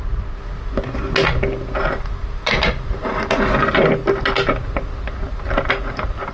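Learning Curve wooden Thomas and Percy toy engines clicking and knocking against one another and the tabletop as they are handled and lined up, in a string of sharp knocks, thickest in the middle, over a low rumble.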